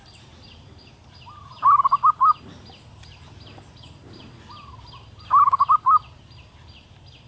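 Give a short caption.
Female zebra dove calling.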